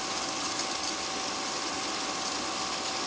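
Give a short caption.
BWD5-40 stainless steel variable-speed booster pump running steadily near its top output, pumping about 8,000 litres an hour at 2 bar while drawing 1.4 kilowatts, still fairly quiet. A steady whine sits over an even rushing noise.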